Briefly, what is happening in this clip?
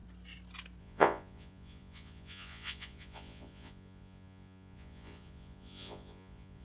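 Needle-nose pliers prying and bending the tabs of a rusted sheet-steel toy airplane, with scattered clicks, scrapes and light clinks of the metal parts against a wooden bench.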